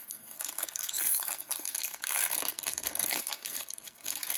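Foil wrapper of a pack of baseball cards being torn open and crumpled by hand: an irregular run of crinkling crackles.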